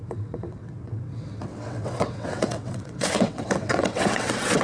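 Cardboard box of a diecast model airliner being handled and opened by hand: the card rustles and scrapes, with quick clicks and taps. It starts about one and a half seconds in and grows louder toward the end.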